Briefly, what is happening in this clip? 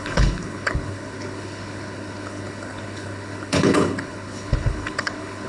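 Glass saucepan lid knocking and clinking against the pan as it is lifted off and set back on.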